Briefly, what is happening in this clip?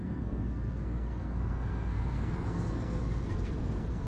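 A large truck's diesel engine and tyres as it drives past the bicycles.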